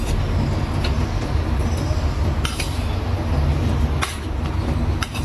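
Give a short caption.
A metal spoon clinks and scrapes against a stainless steel bowl several times, over a steady low rumble.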